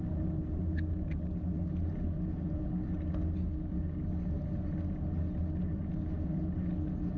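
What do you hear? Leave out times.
A motor running steadily under a low rumble.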